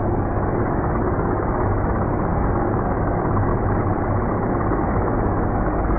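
DJI Mini 2 drone's propellers spinning on the ground before takeoff, with the audio slowed down to a low, steady beating that sounds like a helicopter.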